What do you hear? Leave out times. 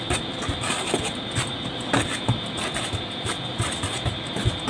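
Dry flour being stirred in a metal loaf pan with a spoon and a wire whisk: soft scraping with many small irregular taps as the utensils knock the pan.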